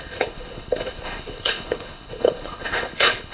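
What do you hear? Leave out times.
Irregular light metallic clicks and taps of a chrome headlight retainer ring being worked by hand onto a motorcycle's LED headlight.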